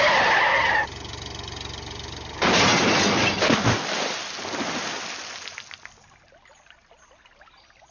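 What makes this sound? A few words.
splash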